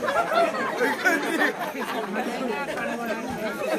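Many voices talking over one another: a crowd of young men chattering, with no single speaker standing out.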